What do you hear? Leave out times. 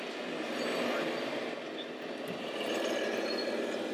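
Steady mechanical running noise of radio-controlled scale trucks and machines working in a large hall.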